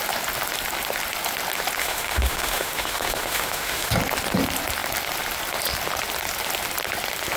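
Light rain falling, an even hiss with many scattered drip ticks, and a few soft low knocks in the middle.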